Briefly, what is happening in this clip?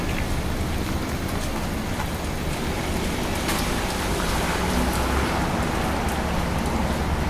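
Steady rain falling, with many scattered small drop ticks on nearby surfaces over a continuous hiss.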